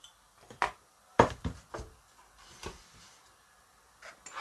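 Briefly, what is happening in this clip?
Metal fork clinking and scraping against a glass mixing bowl while coating sliced beef in cornstarch.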